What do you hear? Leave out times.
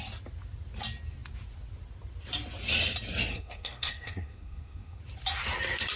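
Metal hand tools and copper tubing being handled, with scattered clinks and knocks over a steady low hum.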